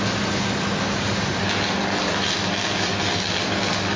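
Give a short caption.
Steady industrial din of an aluminium smelter shop floor: a dense machinery roar over a low electrical hum.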